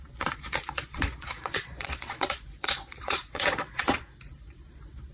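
Plastic sticker sheet being handled and a sticker peeled from it: a quick run of small clicks and crackles that stops about three and a half seconds in.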